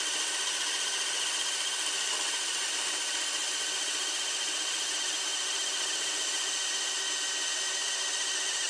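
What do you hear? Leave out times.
DeWalt XR brushless cordless hammer drill running steadily under load, boring a 1.5-inch spade bit into a pressure-treated 6x6 post. Its motor gives a steady whine that holds its pitch throughout.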